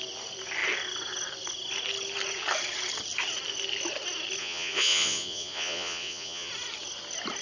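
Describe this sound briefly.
Fishing net being hauled by hand over the side of a wooden boat: faint scattered water drips, splashes and small knocks.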